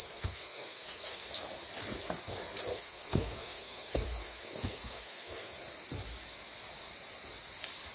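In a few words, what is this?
cicadas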